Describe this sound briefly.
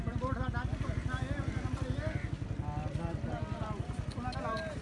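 An engine idling steadily, a fast, even low pulsing, with people's voices talking over it.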